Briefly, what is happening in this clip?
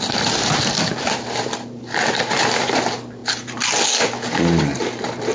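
A person eating close to the microphone: irregular chewing, biting and crunching sounds with wet mouth clicks. A faint steady hum runs underneath.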